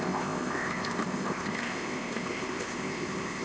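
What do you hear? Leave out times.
Countertop blender motor running steadily, churning thick red chili sauce in a glass jar, with a few light clicks.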